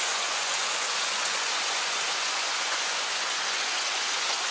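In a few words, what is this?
stream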